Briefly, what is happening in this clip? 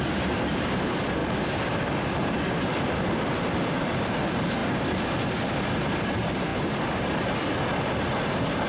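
Freight train of rail tank wagons rolling past close by: a steady, loud rumble with wheels clattering over the rail joints.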